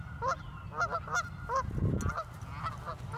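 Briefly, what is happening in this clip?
A flock of geese honking over and over, first in an even run of calls.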